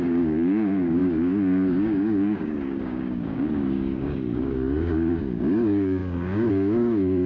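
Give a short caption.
Honda CRF250R four-stroke single-cylinder dirt bike engine through a Yoshimura RS-9T full exhaust system, heard on board while the bike is ridden.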